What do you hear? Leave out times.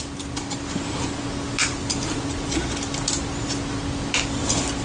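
Light scattered metallic clicks and taps of a small screwdriver backing screws out of a Rolleiflex Automat TLR's metal front plate, with the tiny screws and tool being set down.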